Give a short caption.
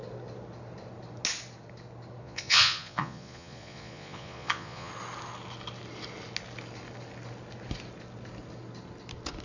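Aluminium drink can opened by its pull tab: a short snap.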